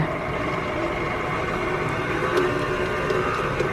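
Stand mixer motor running steadily on low speed, its paddle attachment turning a wet bread dough in a steel bowl.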